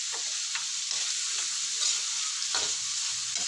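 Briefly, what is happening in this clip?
Pork, carrots and cabbage sizzling in a hot wok as they are sautéed, with a spatula stirring them and scraping against the pan at irregular moments.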